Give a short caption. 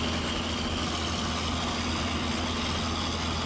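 Intercity bus's diesel engine running steadily under load on an uphill climb, heard from close behind: a low, even drone with a faint higher whine.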